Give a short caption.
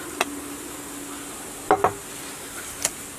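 A metal utensil mixing liquid into mashed potatoes in a plastic bowl: a few single clicks.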